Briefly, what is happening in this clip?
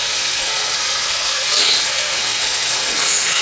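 Ribeye steak sizzling steadily in a frying pan.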